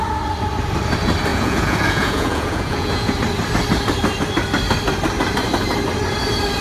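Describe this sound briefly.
A CSX coal train passing at speed.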